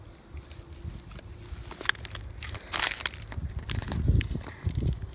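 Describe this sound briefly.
Dry grass and reed stalks crunching and rustling in irregular bursts, with a few sharp clicks and low handling bumps.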